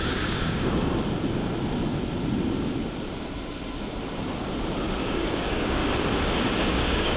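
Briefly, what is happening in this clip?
Wind buffeting the action camera's microphone during a tandem paraglider flight, a loud low rumble that rises and falls in gusts.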